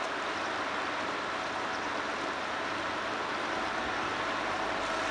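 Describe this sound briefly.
Swollen river running high and fast, a steady even rush of flowing water.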